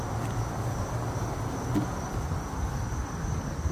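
Plastic air filter box cover being handled and lined up on its locating tabs, with one light plastic tap about two seconds in, over a steady low hum and a thin, steady high-pitched tone.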